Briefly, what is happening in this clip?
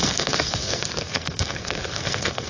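Close, irregular rustling and crackling of gloved hands working through wet moss and undergrowth while picking mushrooms.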